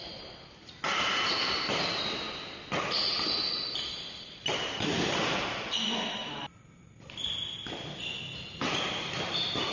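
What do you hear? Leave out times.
Badminton rackets striking a shuttlecock in a fast doubles rally.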